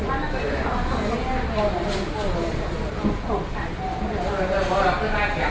Taipei Chang Gung Memorial Hospital, Taipei City - in the hospital
Taipei City, Taiwan, 29 October 2012, 15:34